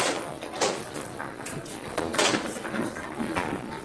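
Foosball game in play: a string of sharp clacks from the ball and the rod-mounted plastic men striking each other and the table, with rods sliding and rattling in between.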